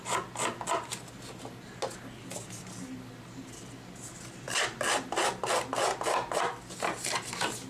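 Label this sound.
scissors on paper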